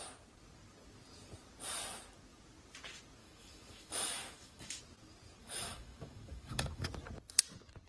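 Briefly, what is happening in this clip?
French bulldogs snorting and breathing noisily.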